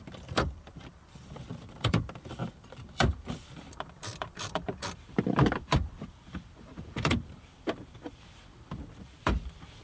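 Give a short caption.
Plastic dashboard trim around the instrument cluster being pressed and snapped back into place: a series of irregular sharp clicks and knocks.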